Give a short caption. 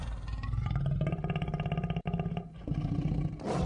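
Lion-like roars and growls in a string of calls with a deep rumble underneath, broken by many sudden cuts. This is a sound-designed reconstruction of the extinct American lion's voice, not a recording of a living animal.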